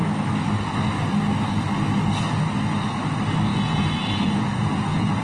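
Steady low mechanical hum with a noisy rush behind it, even and unbroken throughout.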